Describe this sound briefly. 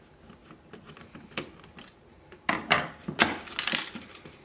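Irregular clicks, knocks and light clatter of a screwdriver and small plastic and metal radio parts being handled on a wooden workbench.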